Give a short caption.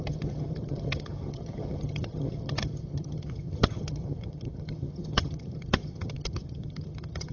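Wood fire in a fire pit crackling over a steady low rumble, with many sharp pops.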